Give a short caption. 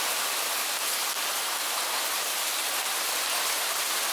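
Light rain falling steadily: an even soft hiss, dotted all through with sharp little ticks of nearby drops hitting a hard surface.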